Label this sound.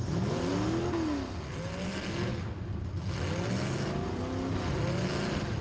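car engine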